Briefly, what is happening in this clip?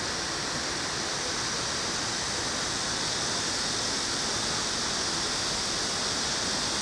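Steady outdoor city ambience: a constant, even rushing noise from the surrounding urban area, with no distinct events standing out.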